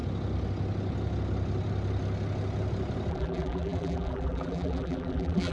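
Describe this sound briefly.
Small narrow-gauge diesel locomotive engine running steadily at low revs as it moves slowly past.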